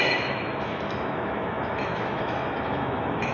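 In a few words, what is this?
metal clink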